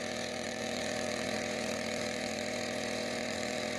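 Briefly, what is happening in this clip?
Small petrol engine of a portable firefighting water pump running steadily at a constant speed.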